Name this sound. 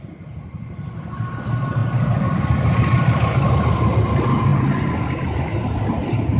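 train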